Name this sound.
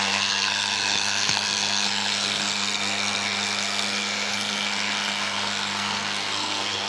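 tractor engine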